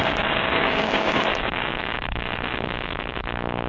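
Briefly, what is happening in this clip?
Onboard audio of an RC plane's electric motor humming steadily.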